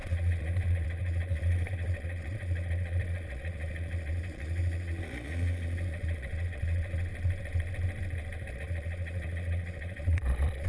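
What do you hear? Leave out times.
Classic motorcycle engines idling in a start queue.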